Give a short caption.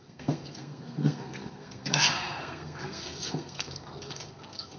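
Wet chewing and slurping as an octopus tentacle is bitten and pulled with the teeth.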